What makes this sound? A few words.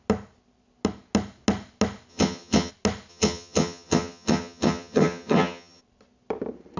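hammer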